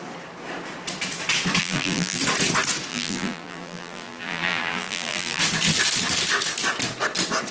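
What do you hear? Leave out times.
A Pembroke Welsh Corgi's claws clicking and scrabbling on a hardwood floor as it runs laps, in four bursts of rapid patter that come and go as it passes.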